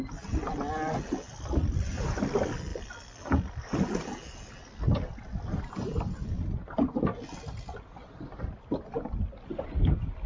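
Waves slapping against the hull of a small boat rocking on a choppy sea: irregular knocks and low thuds, with spells of splashing hiss.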